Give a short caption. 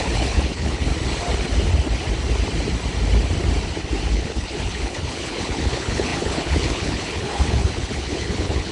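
A Caltrain gallery train running at speed, heard from inside its leading cab car: a steady, low rumble of the running gear and wheels on the rails.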